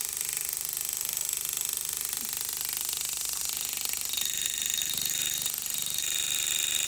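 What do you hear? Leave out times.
Pneumatic GRS GraverMax hammer handpiece running, a fast steady buzzing rattle as it peens the metal walls of a channel setting down over a diamond and locks the loose stone tight.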